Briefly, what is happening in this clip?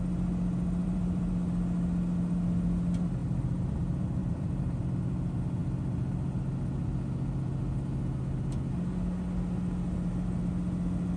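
Semi-truck's engine and tyres running at highway speed, heard from inside the cab as a steady drone and road rumble.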